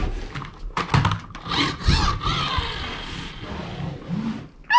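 Shiba Inu puppy scuffling with a plastic toy tuk-tuk on carpet: irregular knocks and rubbing as it paws and mouths the toy, then a short high puppy yip at the very end.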